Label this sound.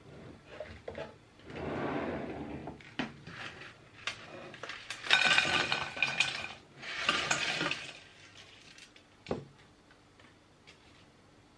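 pot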